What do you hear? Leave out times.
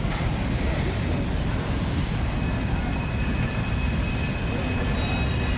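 Freight train cars rolling past with a steady low rumble.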